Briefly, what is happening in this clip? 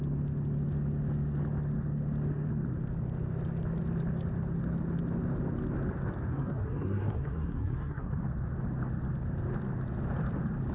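Ducati S2R's air-cooled L-twin engine running at a steady highway cruise, a strong even drone under a rush of wind and wet-road noise.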